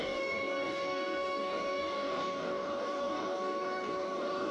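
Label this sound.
vacuum former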